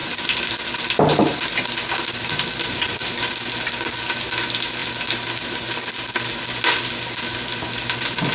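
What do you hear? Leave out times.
Onions sizzling and crackling in hot oil in an Instant Pot's stainless inner pot on the sauté setting, a steady fry, with a couple of sharper clicks.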